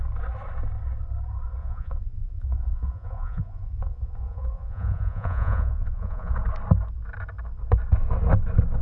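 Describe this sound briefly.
Flowing spring water heard through an underwater camera housing.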